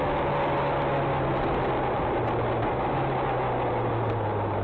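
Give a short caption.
Motorcycle engine running steadily at cruising speed under a constant rush of wind and road noise.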